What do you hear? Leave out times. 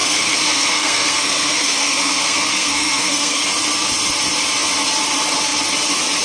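Band sawmill running with its blade cutting lengthwise through a teak log. The result is a loud, steady machine noise with a strong hissing top.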